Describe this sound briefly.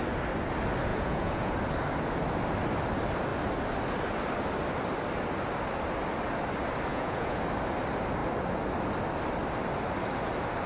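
Ocean surf breaking and washing up a sandy beach: a loud, steady rush of white water.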